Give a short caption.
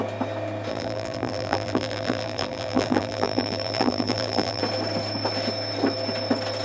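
Twin-shaft shredder running steadily, its motor humming while the cutters chew through Kinetic Sand with scattered clicks and crackles.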